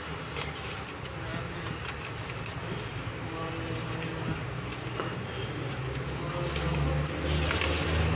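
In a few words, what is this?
tool clinks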